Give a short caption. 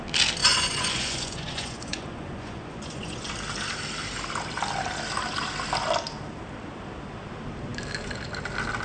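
Water poured from a glass measuring cup onto rice in a ceramic pot, a filling pour whose pitch rises as the pot fills.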